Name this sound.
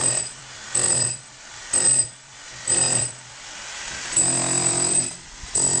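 electric hammer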